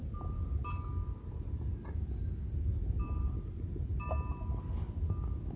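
Small bell clinking a few times in short ringing notes, over a steady low rumble.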